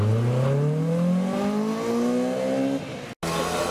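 Honda Integra Type R's high-revving four-cylinder engine accelerating hard away, its note rising steadily in pitch for about three seconds before easing off. After a momentary gap, a Porsche 911's flat-six drives past with a steadier, slowly rising note.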